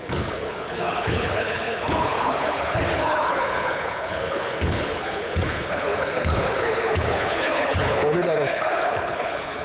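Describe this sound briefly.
Basketball being dribbled on a wooden indoor court, a run of repeated thuds, with voices carrying through a large, echoing hall.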